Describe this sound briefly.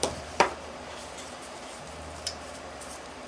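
Metal parts of a disassembled OS 120AX model glow engine clinking and knocking as the crankcase and its parts are handled on the workbench.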